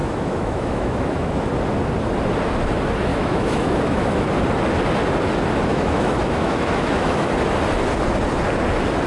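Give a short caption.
Rough sea in a gale: a continuous rush of breaking surf and wind, with wind buffeting the microphone.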